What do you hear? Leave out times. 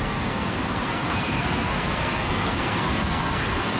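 Surf washing over a rocky shore, a steady rush, with wind buffeting the microphone.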